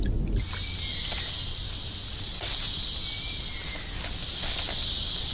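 Steady, high-pitched insect chorus, a constant hissing drone that comes in about half a second in, with a few faint clicks and short chirps.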